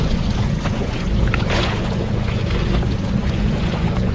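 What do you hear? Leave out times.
Steady low rumble of wind buffeting the microphone aboard a small fishing boat at sea.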